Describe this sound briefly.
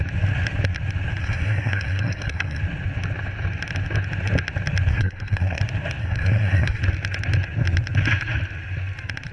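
Steady rumble and scraping of a GT snow racer sled gliding over snow, picked up through the GoPro mounted on its steering wheel, with wind on the microphone.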